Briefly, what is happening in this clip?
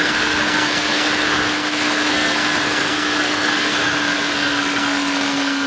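2007 Yamaha FZ6n's 600 cc inline-four engine pulling hard at high revs.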